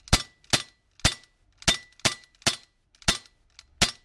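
Umarex 9XP BB pistol's metal slide cycling, about eight sharp clacks in quick, uneven succession, roughly two a second.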